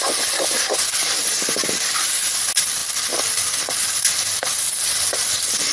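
Chopped onions and tomatoes sizzling in hot oil in a black kadai, a steady hiss, while a metal spatula stirs them with occasional scraping clicks against the pan.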